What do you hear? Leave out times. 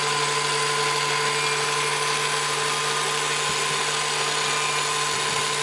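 Angle grinder with a 1/8-inch abrasive cut-off wheel cutting through thick steel plate, running steadily: a loud grinding hiss with a constant motor whine under it.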